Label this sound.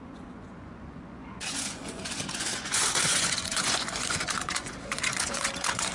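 aluminium foil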